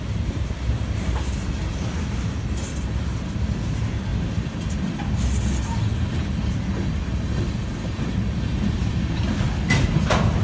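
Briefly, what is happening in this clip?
Norfolk Southern freight train rolling past: a steady low rumble of the cars with scattered sharp clicks and knocks from the wheels and couplers. The loudest cluster of clicks.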